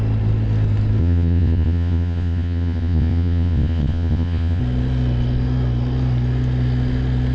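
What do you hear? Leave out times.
ATV (quad bike) engine running under way on a gravel trail. It holds a steady note that steps up and down a few times as the rider speeds up and eases off.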